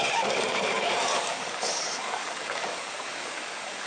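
Radio-controlled rock crawler with a 750-size brushed electric motor, its motor and gears whirring as it crawls up over a tree root, louder in the first second or so. A nearby stream rushes steadily underneath.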